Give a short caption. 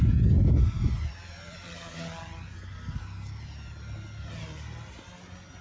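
WLToys V977 mini RC helicopter's brushless electric motor and rotor whine, repeatedly rising and falling in pitch as it flies aerobatics.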